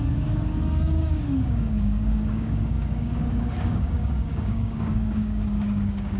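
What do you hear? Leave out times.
Bus engine pulling away: its pitch rises, holds.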